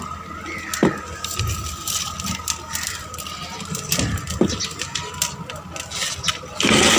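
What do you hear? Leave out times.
Dry twigs handled and fed into a wood fire.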